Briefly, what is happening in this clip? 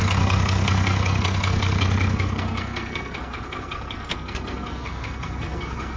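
GMC Toroflow 478 cubic-inch V6 naturally aspirated diesel running, just brought back to life after sitting for years on 10-year-old fuel.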